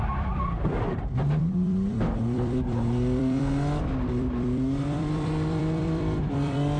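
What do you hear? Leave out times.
Nissan Skyline R33 drift car's engine at high revs, heard from inside the cabin while it drifts, with tyres skidding.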